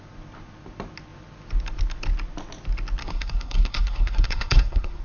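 Computer keyboard being typed on: a few scattered key clicks, then a quick, dense run of clicks for about three seconds, with dull low knocks under them.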